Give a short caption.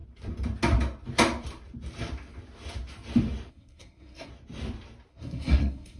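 Sheet-metal bathroom exhaust fan housing being pushed and shifted into a ceiling opening by hand: irregular knocks, bumps and rattles of metal against drywall.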